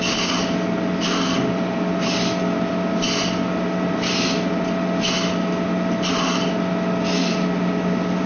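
Hobby RC servos driving a robot's eyelid flaps, run straight from a computer's printer port. They give a short buzzing whir about once a second, nine times, as the flaps change position, over a steady hum.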